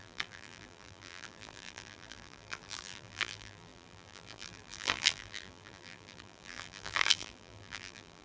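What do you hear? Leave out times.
Pages of a small paper photo book being turned by hand: short papery swishes and flicks, about a dozen spread unevenly.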